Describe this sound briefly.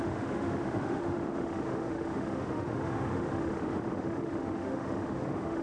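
Paramotor engine and propeller running steadily at cruise power in flight, a constant drone with an even pitch.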